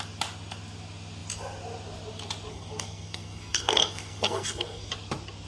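Scattered light clicks and taps of a small screwdriver and the laptop's plastic case as its screws are driven back in to secure a replacement keyboard, with a louder cluster of clicks and rattles about three and a half seconds in, over a steady low hum.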